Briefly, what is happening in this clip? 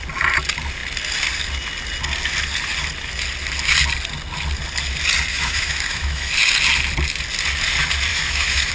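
Axial SCX10 scale RC crawler driving over dry leaf litter, its electric drivetrain running and its tyres crackling through the leaves, over a steady low rumble on the camera's microphone.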